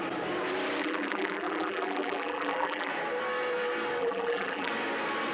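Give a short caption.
Vintage racing cars passing at speed one after another in a road race, their engine notes gliding up and falling away as each goes by.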